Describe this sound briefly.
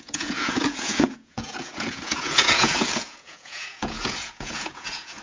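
Packaging being handled.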